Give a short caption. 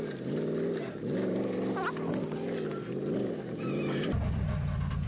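Full-size Chevy 4x4 pickup's engine revving up and down in quick repeated surges under load as the truck climbs a rock ledge.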